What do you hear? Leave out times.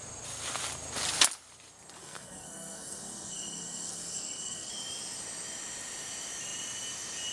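Footsteps and rustling through thick undergrowth.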